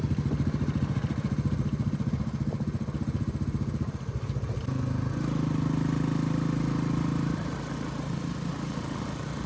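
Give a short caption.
Motorcycle engine running while riding.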